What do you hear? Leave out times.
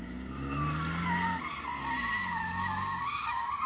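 BMW sedan drifting.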